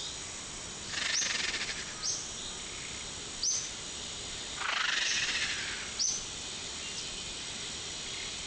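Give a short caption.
Outdoor nature ambience.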